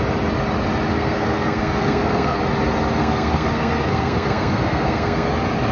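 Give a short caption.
A JCB 3CX backhoe loader's four-cylinder diesel engine running steadily while the machine works its backhoe and moves across the dirt, with a steady whine over the engine note.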